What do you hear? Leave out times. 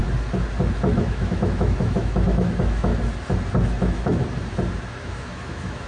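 Paintbrush dabbing and brushing paint onto a wooden cupboard.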